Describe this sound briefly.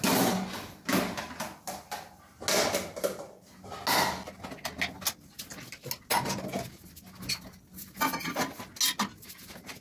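Irregular knocks, clicks and rustles, a dozen or more, uneven in spacing and loudness.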